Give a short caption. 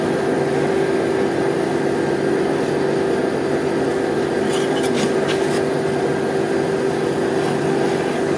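Steady mechanical hum of a rolled-ice-cream machine's refrigerated cold plate.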